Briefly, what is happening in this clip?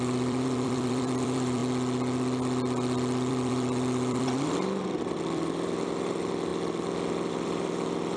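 Supercharged alcohol big-block Chevy in a front-engine dragster, idling steadily.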